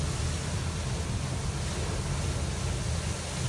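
Water crashing and spraying against a military truck's windshield and cab as it fords deep water, heard from inside the cab over the steady low rumble of its diesel engine.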